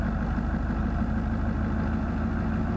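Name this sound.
diesel engine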